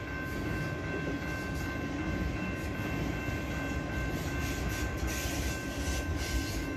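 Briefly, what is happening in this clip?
Freight train of autorack cars rolling past, its steel wheels rumbling and clattering on the rails.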